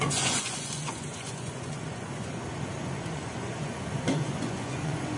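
Chicken livers and gizzards tipped from a steel bowl into a pot of boiling water, with a short splash and rattle at the start. Then a steady rushing noise with a low hum from the gas stove and the pot heating, and a single light knock about four seconds in.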